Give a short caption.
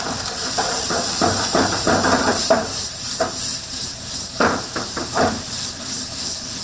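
Food sizzling in a hot frying pan while it is stirred.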